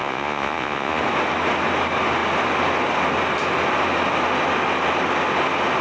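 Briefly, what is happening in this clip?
Electric commuter train running steadily, its wheel and running rumble heard from on board.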